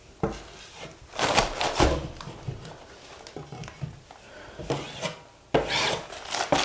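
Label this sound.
drywall knife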